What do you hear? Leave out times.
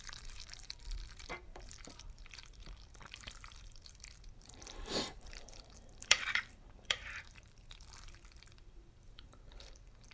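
Close-up eating sounds.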